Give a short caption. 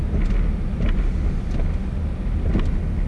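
Steady low road rumble of a car driving, engine and tyres heard from inside the cabin. A few faint brief clicks sound here and there.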